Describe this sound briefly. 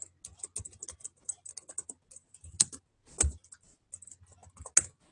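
Typing on a computer keyboard: a quick, irregular run of light key clicks with a few louder single strokes.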